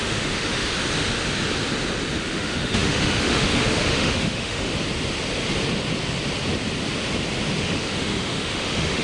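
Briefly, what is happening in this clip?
Waterfall in heavy flow: a loud, steady rush of falling and crashing water, with wind buffeting the microphone. The sound shifts abruptly a few times as the view changes between the brink, the spray cloud and the rapids.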